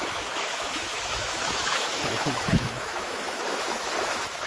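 Mountain bike tyres ploughing through shallow floodwater: a steady rush of splashing spray, with one short knock a little over halfway through.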